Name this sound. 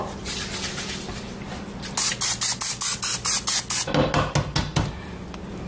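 egg cracking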